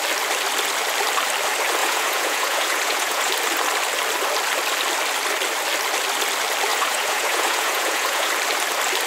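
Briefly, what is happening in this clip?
Shallow stream water running steadily: an even, unbroken babble.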